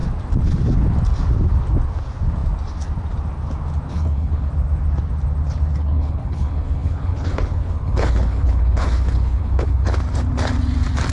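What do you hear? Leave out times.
Footsteps on orchard grass with scattered knocks and rustles, over a steady low rumble of wind or handling on the microphone.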